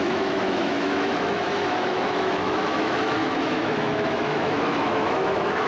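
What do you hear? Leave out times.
Dirt-track race trucks' engines running hard together around the oval, a steady loud din with several engine pitches wavering up and down as the trucks race past.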